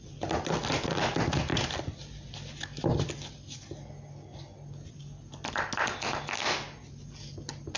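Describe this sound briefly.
A deck of tarot cards shuffled by hand: two spells of rapid card-on-card flicking and slapping.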